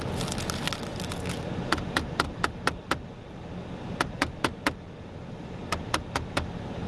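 Claw hammer striking the cracked glass of a car's dashboard touchscreen radio: three quick runs of sharp knocks, about four a second, starting about two seconds in.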